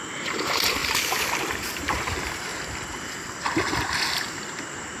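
Hooked snook thrashing at the water's surface, splashing in two bursts: about a second in and again around four seconds in.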